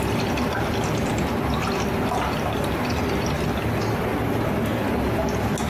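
Thick tamarind pulp poured from a plastic jug into a metal saucepan: a faint liquid pour and drip, the stream thinning to a trickle.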